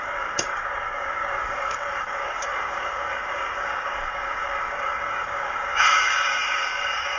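Recorded Class 60 diesel engine sound from a Howes DCC sound decoder in a Hornby OO-gauge model locomotive, played through a bass reflex speaker as the model runs slowly. The engine sound is steady, with a few sharp clicks early on. About six seconds in it suddenly grows louder and brighter.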